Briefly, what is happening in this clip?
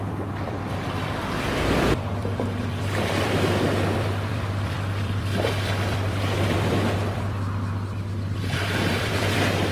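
Small waves washing in.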